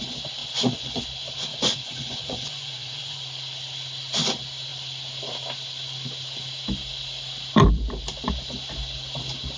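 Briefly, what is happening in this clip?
Scattered short clicks and knocks.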